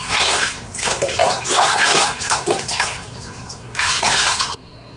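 Bathwater splashing and sloshing in a bathtub as a person moves in it, in irregular bursts that cut off suddenly about three-quarters of the way through.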